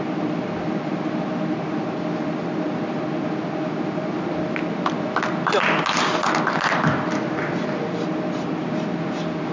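Carom billiard balls clicking against each other and the table's cushions in a quick run of sharp knocks about four and a half to seven seconds in, as a three-cushion shot is completed and scores. A steady low hum runs underneath.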